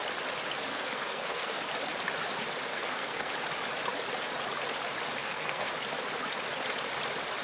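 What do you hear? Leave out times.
Small woodland creek running steadily, faint.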